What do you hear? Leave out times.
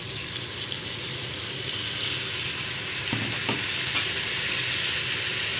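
Egg curry gravy sizzling steadily in a frying pan on a gas stove.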